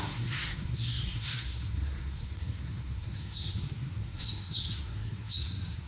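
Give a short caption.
Outdoor ambience: a steady low rumble.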